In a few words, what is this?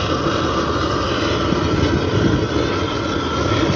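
gas torch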